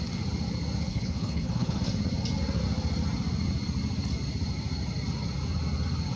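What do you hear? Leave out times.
Steady low rumble of outdoor background noise.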